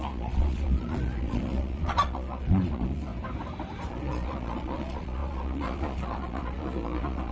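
A cage of Dekalb Brown laying hens clucking and calling over one another, with a single sharp knock about one and a half seconds in.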